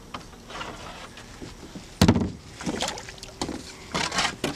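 Paddle knocks against a plastic kayak hull, mixed with splashes of water. The loudest knock comes a little over two seconds in, and smaller knocks and splashes follow.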